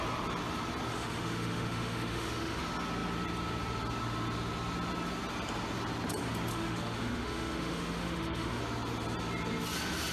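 Steady low hum of repair-shop background noise, with one sharp click about six seconds in and a short hiss near the end.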